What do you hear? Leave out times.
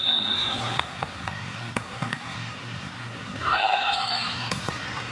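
Indoor volleyball rally in a reverberant gym.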